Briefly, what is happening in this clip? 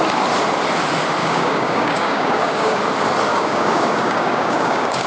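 Steady rushing ice-rink noise during play: skate blades scraping the ice under the arena's reverberant hum.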